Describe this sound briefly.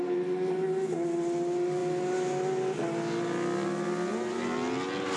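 Racing superbike engines at high revs, the pitch sweeping up and down as the bikes accelerate and brake.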